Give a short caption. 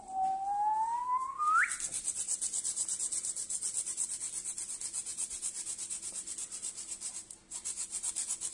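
Lime zest being grated on a small handheld metal grater.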